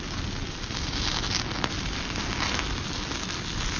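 Driftwood campfire crackling steadily with a scatter of small pops as whole pigeons are singed on it to burn off their feathers.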